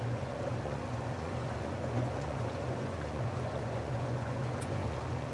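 Boat motor running steadily while under way: a low, even hum under a steady hiss of water and air.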